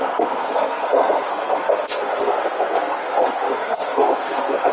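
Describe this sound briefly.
Footsteps on a concrete walkway, a string of irregular short taps, over a steady background noise.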